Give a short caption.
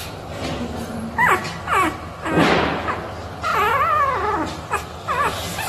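Newborn puppy whimpering: a string of short, high cries that slide in pitch.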